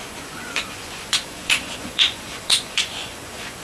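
A child's hand claps, six sharp, unevenly spaced claps in a little over two seconds, the loudest two in the middle.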